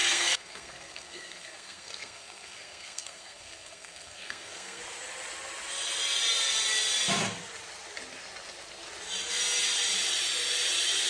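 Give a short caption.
Battered vegetable slices deep-frying in hot oil in a steel kadai.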